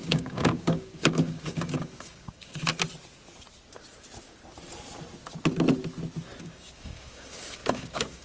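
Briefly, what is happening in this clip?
Irregular clicks, knocks and rattles as the NOCO Genius Boost GB30 jump starter's clamps and cable are handled and clipped onto a car battery's terminals.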